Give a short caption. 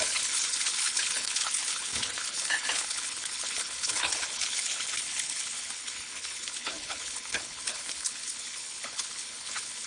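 Eggs sizzling and crackling in a hot nonstick frying pan while a spatula stirs and scrapes them around.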